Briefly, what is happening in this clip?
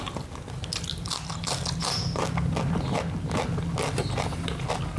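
Close-miked eating sounds of a man eating rice and side dishes with his hands: wet chewing, lip smacks and many small clicks.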